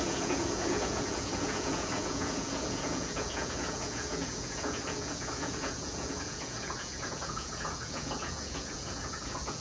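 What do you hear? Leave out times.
A man urinating into a plastic jug.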